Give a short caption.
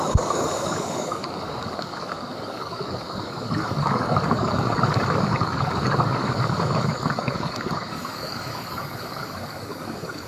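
Scuba regulator exhaust bubbles heard underwater.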